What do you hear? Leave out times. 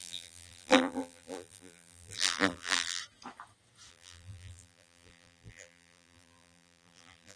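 Liquid splashing and sloshing in a plastic bowl, with scattered knocks of plastic containers being handled.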